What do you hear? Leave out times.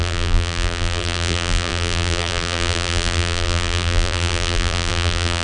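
Rain drumming on a car's roof and windshield, heard from inside the moving car over a low rumble of engine and road noise.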